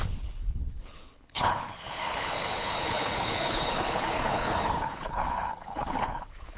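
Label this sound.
ice auger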